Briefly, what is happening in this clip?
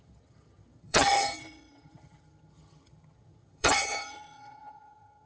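Eight single shots from an Arex Delta M 9mm pistol.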